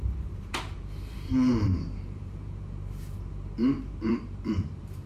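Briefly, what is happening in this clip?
A man's wordless vocal sounds.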